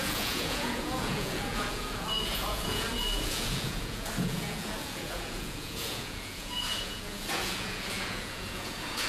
haan, handleshof - haan, handelshof
im handelshof nachmittags
project: : resonanzen - neanderland - social ambiences/ listen to the people - in & outdoor nearfield recordings
21 April, 15:58